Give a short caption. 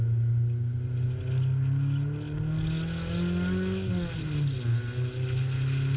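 A Honda CRX race car's four-cylinder engine, heard from inside the cabin, pulls slowly up in pitch under light throttle.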